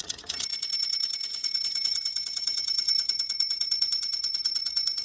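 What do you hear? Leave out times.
Bell of an antique clockwork roasting-spit turner ringing rapidly and continuously like an alarm-clock bell.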